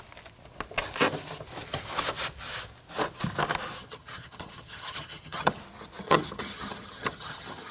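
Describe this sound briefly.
Hands pressing and patting a BedRug liner's carpet-faced, foam-backed sidewall panel against the pickup bed wall, seating its hook-and-loop fastener pads. It makes irregular soft taps, rubs and short scrapes with light rustling between them.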